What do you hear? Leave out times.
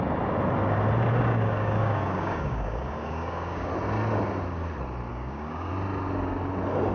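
Ford Ranger Raptor pickup idling quietly.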